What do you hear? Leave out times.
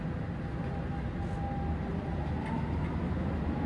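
Lisbon Metro train pulling away from a station and accelerating into the tunnel, heard from inside the car: a steady rumble of wheels on rail that grows louder.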